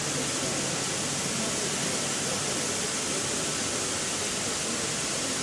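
Sprinkler installation spraying fine curtains of water, a steady hiss of falling spray, with a faint low hum beneath.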